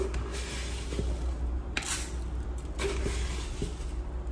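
Sugar being spooned out for the batter: a few gritty rustling scoops with light clinks of the spoon, the loudest scoop about two seconds in.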